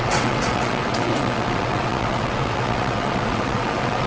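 Steady hum and hiss of electric fans and an air conditioner running in a small room. A few faint light clicks in the first second and a half.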